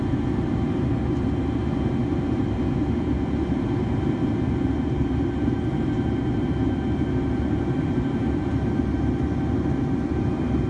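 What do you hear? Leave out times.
Steady cabin noise of a Boeing 757-200 in flight, heard from a window seat over the wing: a deep, even rush of jet engine and airflow with a faint steady whine of several tones above it.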